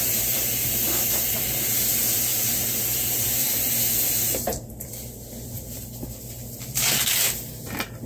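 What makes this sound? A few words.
water tap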